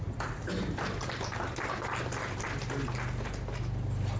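Audience applauding with many overlapping hand claps, dying away after about three and a half seconds.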